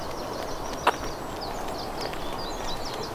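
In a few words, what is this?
footsteps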